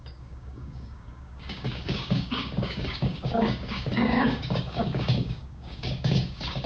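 Small white Pomeranian making rapid, rough growling and whining noises while it whirls about on a wooden floor, starting about one and a half seconds in, over a low steady hum.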